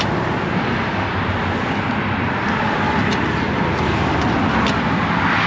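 Steady outdoor background noise, like distant traffic, swelling slightly near the end, with a few faint clicks.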